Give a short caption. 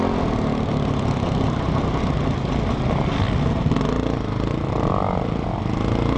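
Sport quad's engine heard close up from onboard, running hard under load on a dirt track, its revs rising and falling as the rider accelerates and backs off.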